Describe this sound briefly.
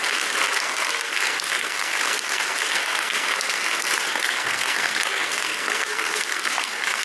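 Audience applauding: a long, even round of many hands clapping.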